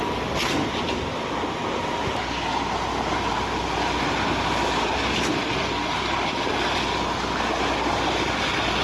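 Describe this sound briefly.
Concrete pump running during a slab pour.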